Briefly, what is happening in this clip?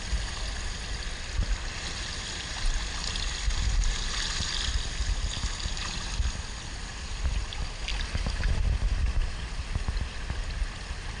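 Outdoor pool water lapping and trickling.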